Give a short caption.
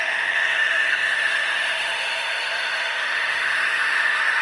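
HO-scale model BR 232 'Ludmilla' diesel locomotive under way, its ESU sound decoder playing the diesel engine sound through the model's small speaker, thin with little bass, mixed with the running rattle of the model's wheels and freight wagons on the track.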